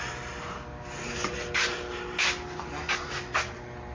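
A few short scuffing sounds, four of them in the second half, over a steady faint hum in a small room.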